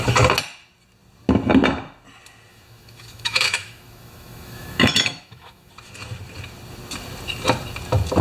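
Scattered metallic clinks and knocks of a chainsaw bar and chain and tools being handled on a workbench, with one sharper knock past the middle and a cluster of clinks near the end.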